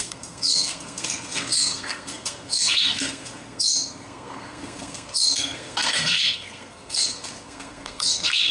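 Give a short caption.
Blue masked lovebird bathing in a perch-stand water bowl.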